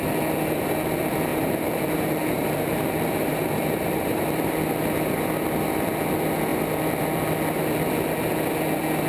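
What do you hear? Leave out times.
Propeller aircraft's engine droning at a steady, unchanging pitch in cruise, under a heavy rush of wind noise on the wing-mounted camera.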